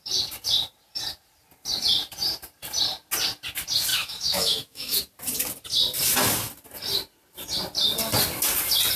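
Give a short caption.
Broom sweeping sawdust across brick paving in quick, uneven swishes, stroke after stroke with short pauses between.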